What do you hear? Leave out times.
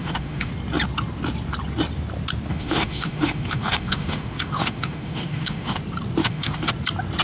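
Close-up eating: crisp bites into a raw cucumber and crunchy chewing, many sharp crunches at an uneven pace.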